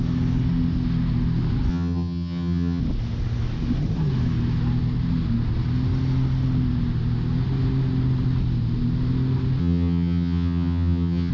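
Towing speedboat's engine running steadily at speed, its note dipping briefly a couple of times, over the rush of water churned up in the wake.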